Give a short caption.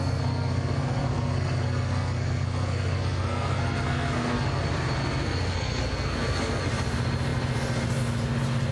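NJ Transit diesel push-pull commuter train passing close by: a steady, loud run of wheels on rail and the diesel locomotive's engine.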